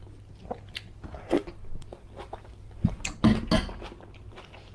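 Close-up chewing of a mouthful of fresh tomato, with small wet mouth clicks, and a pair of sharper clacks about three and a half seconds in.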